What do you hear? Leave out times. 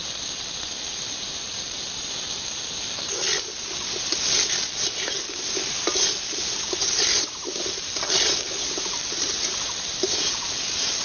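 Steady sizzling hiss from freshly washed, still-wet drumstick (moringa pod) pieces in a hot metal wok, with a few short clicks and knocks from the pieces against the pan.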